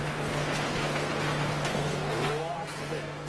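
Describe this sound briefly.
Seismic shake-table test running: continuous rumbling noise with irregular knocks and rattles from the test rig and a 900 kg server rack on seismic-isolation feet, over a steady hum.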